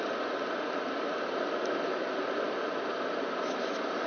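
Steady road and engine noise of a Wuling Alvez on the move, heard from inside its closed cabin, with a faint tick about two seconds in.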